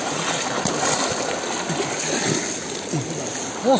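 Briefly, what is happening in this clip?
Steady rush of flowing river water.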